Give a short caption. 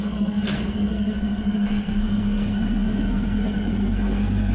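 Electric train running: a steady low hum.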